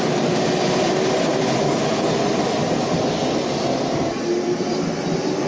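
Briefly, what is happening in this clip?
Electric commuter trains at a platform, their traction motors whining and rising steadily in pitch as they accelerate away, with wheels rumbling on the rails.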